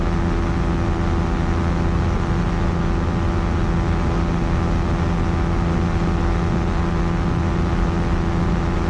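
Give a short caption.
Quicksilver Sport 2S ultralight aircraft's engine running at a constant speed, a steady drone with no change in pitch.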